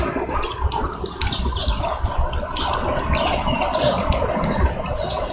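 Outdoor garden ambience: faint short bird chirps and scattered sharp ticks over a steady low rumble and hiss.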